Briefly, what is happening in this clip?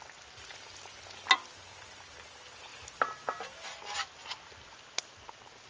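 Chicken legs sizzling in a bubbling sauce in a metal pot, with a steady hiss.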